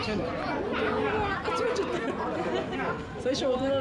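People talking, several voices chattering and overlapping.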